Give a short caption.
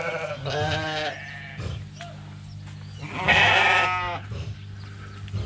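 Sheep bleating: four separate wavering bleats.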